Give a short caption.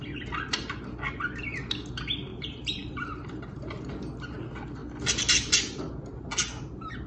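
Pet budgerigars in a cage chirping and fluttering in irregular bursts.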